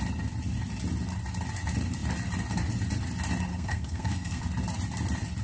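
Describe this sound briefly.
Hand-turned stone quern (chakki) grinding dry pulses to split them into dal: the upper millstone rotates on the lower one with a continuous low, gritty rumble, mixed with a fine crackle of grains being cracked between the stones.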